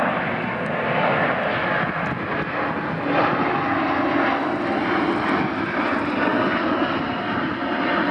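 Airbus A330-900neo's two Rolls-Royce Trent 7000 turbofans at climb power as the airliner climbs away after takeoff: a loud, steady jet roar with a few faint tones in it.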